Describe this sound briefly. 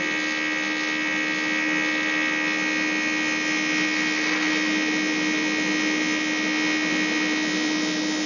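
AC TIG arc on aluminium from a Parweld XTM211Di welder.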